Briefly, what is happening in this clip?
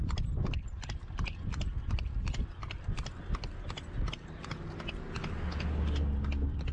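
A carriage horse trotting.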